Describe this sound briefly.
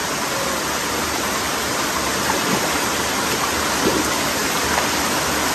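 Steady rush of river water flowing over rocks, with a few light splashes from someone wading and bathing.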